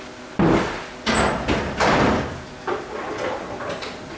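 A few knocks and bangs, with a sharp knock about half a second in, the loudest bang at about two seconds and smaller knocks after, like a door or drawer being opened and shut and things being handled.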